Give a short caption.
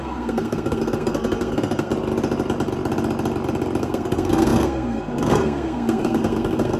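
Homelite two-stroke chainsaw running with its chain off, revved again and again, the pitch sweeping up and back down with each blip of the throttle between spells of steady running.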